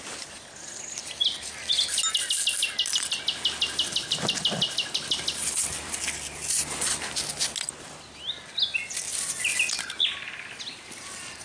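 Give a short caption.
A nightingale singing short chirping phrases.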